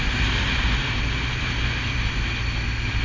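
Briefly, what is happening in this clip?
BMW S1000RR's inline-four engine running at riding speed, its pitch climbing a few times as it accelerates, under a steady low wind rumble on the microphone.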